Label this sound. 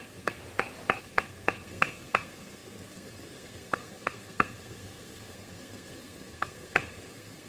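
knocking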